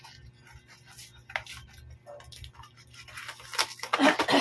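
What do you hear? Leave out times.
A paper-wrapped package being handled.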